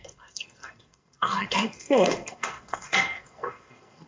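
Indistinct murmured speech picked up by a courtroom microphone, starting about one and a half seconds in, after a few faint clicks and rustles.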